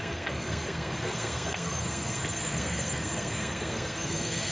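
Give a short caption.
Freight cars rolling past at close range: a steady low rumble of steel wheels on rail, with high-pitched wheel squeal that comes and goes in several tones.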